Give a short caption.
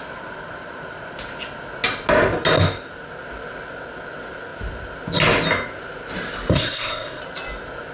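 A black steel frying pan and metal spatula being handled: a series of separate knocks, clatters and scrapes of metal.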